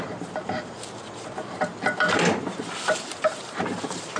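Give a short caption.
Ford Model T transmission parts being fitted by hand: steel gears, a drum and washers knocking, clinking and rubbing against each other and the flywheel.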